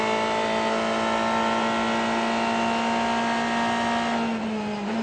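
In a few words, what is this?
race car engine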